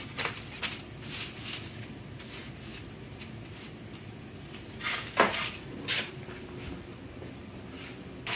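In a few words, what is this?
sheet pan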